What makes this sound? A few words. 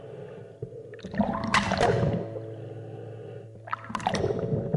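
water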